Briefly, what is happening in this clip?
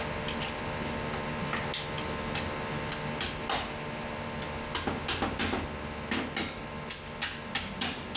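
Irregular metallic clicks and taps from a long screwdriver working inside the cast aluminium case of a U441E automatic transaxle during assembly.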